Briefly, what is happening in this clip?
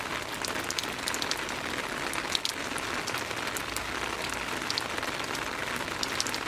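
Steady soft rain falling, an even hiss with many separate drops ticking on a surface.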